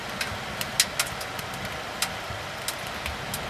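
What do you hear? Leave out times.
Wood fire crackling inside a POMOLY Dweller Max 2.0 wood stove, with irregular sharp pops over a steady hiss as a large freshly loaded split log burns.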